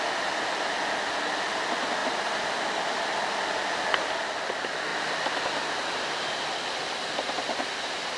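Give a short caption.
Steady hiss of falling rain.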